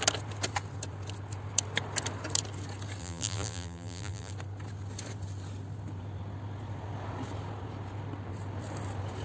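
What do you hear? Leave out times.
Irregular metallic clicks and clinks of a ratchet and fittings as the oil feed line's bolt is fitted and tightened on a turbocharger, over a steady low hum.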